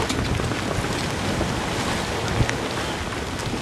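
Strong wind and rain on an open boat deck in a storm: a steady rushing noise with wind buffeting the microphone and scattered spatters of raindrops.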